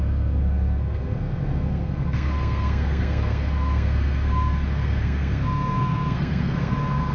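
A vehicle engine running steadily with a low, even hum. A few short high beeps sound around the middle.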